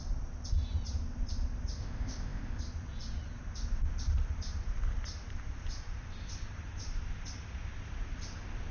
Geese, Fishing, Birds, Nature preserve.
IL, USA, 22 September 2010, 10:00